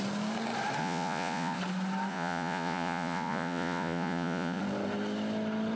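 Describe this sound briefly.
Two cars' engines at full throttle in a drag race, the pitch climbing and dropping back with each gear change.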